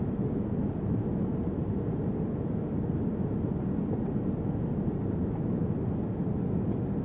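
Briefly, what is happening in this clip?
Steady cabin noise of a jet airliner in cruise, heard inside the cabin: an even, low rush of engine and airflow with a faint steady hum.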